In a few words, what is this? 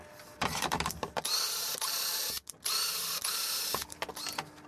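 drill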